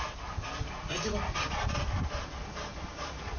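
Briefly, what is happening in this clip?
Pit bull panting in a steady run of quick breaths.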